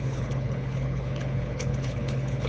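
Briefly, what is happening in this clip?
A deck of tarot cards being shuffled and handled, giving faint scattered clicks and snaps over a steady low hum in the room.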